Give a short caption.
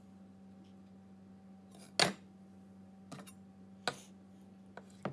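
Chef's knife slicing a cooked chicken breast on a wooden cutting board: irregular knocks of the blade on the board.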